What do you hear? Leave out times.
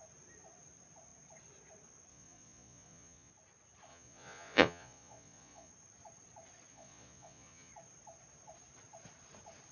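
Steady high-pitched drone of insects.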